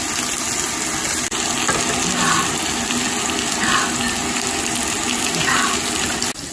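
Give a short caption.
Meat and mushrooms sizzling on a tabletop electric grill plate, a steady hiss of frying.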